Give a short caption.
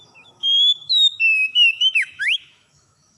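Oriental magpie-robin singing a run of clear whistled notes that rise and fall.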